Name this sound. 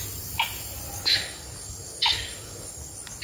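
insects and birds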